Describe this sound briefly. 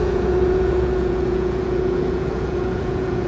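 A large car ferry's engines droning steadily as the ship comes into port.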